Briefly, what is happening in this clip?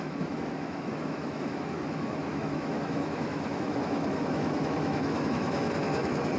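Passenger carriages rolling slowly past on the rails, with the engine of diesel locomotive 4918 at the train's rear growing steadily louder as it draws near.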